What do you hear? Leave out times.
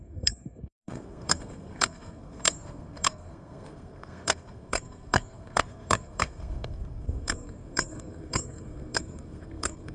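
Claw hammer driving a metal tent stake into the ground, about twenty sharp clanks in quick groups, each with a short high metallic ring.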